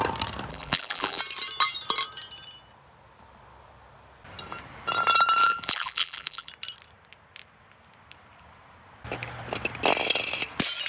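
Glass jars and bottles tumbling down concrete steps in three bursts of clinking and clattering, the glass ringing after some hits. Near the end a jar shatters and spills small plastic balls that bounce on the steps.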